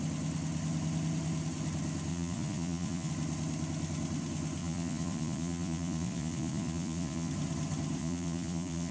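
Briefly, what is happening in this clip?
A 320-cubic-inch Buick straight-eight racing engine running steadily at a fast idle.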